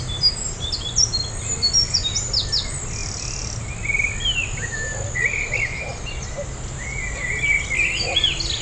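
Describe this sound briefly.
A steady high insect buzz runs throughout.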